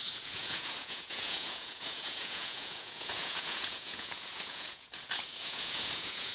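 Someone rummaging to find small toy accessories: a steady rustling and rattling with small clicks, dipping briefly about four and a half seconds in.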